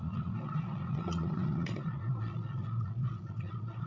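A spoon clicking a few times against a dish, the clearest click about two seconds in, over a steady low hum.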